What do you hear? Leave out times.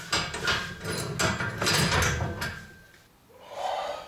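Heavy knocks and clanks from a plate-loaded lever strength machine and its wooden platform as the loaded lever is worked and set down.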